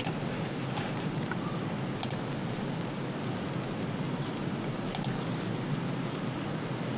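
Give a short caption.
Scattered clicks at a computer, about six over the stretch, several of them quick double clicks, over a faint steady hiss.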